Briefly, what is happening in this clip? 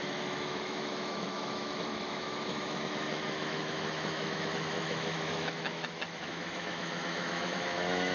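Vintage Vespa scooter's two-stroke engine running at speed close alongside, over tyre and road noise.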